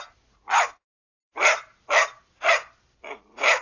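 A puppy barking in a quick series of short, sharp yaps, about seven in four seconds, with a brief pause about a second in.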